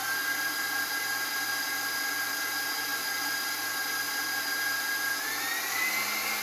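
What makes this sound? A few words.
stand mixer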